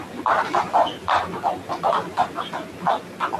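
Several people skipping rope on foam mats: a faint, quick, irregular patter of rope slaps and foot landings, with a couple of louder taps.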